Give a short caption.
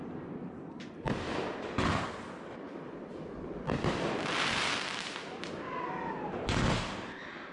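Consumer fireworks cake firing shot after shot: about ten sharp bangs at uneven intervals.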